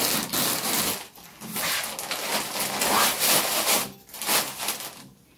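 Rustling and rubbing of a soft fabric tote bag being handled and slung over the shoulder, coming in several bouts with short quieter gaps.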